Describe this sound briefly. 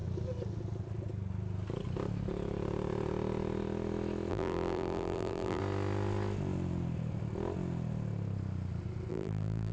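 Motorcycle engine running hard under the rider, rising in pitch as it accelerates and dropping back at each gear change, several times over, with short clatters over it.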